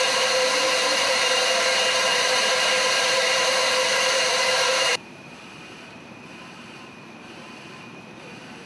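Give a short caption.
Steady industrial machinery noise from slurry dewatering plant equipment: a loud whining hiss with several steady tones.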